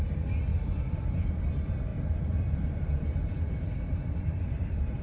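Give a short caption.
A vehicle driving on a sandy dirt track, heard from inside the cabin: a steady low rumble of engine and tyres.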